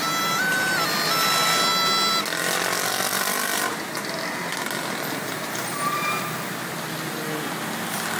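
Snake charmer's gourd pipe (pungi) playing a held reedy tone with small steps in pitch, which stops about two and a half seconds in. A louder rushing noise then swells for about a second and a half, followed by steady street background noise.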